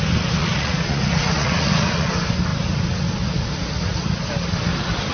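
Wind rumbling on the microphone outdoors: a steady low rumble with a faint even hiss above it.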